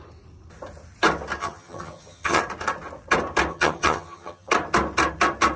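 Metal barbecue skewers clinking and clattering against each other and the grill as a bundle of chicken skewers is turned over the charcoal: a string of sharp, irregular clicks starting about a second in and coming thicker after the midpoint.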